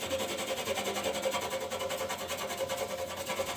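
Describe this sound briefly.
Fingertip rubbing fine soil into the sanded steel of a leaking fuel tank, working it into the leak as a filler.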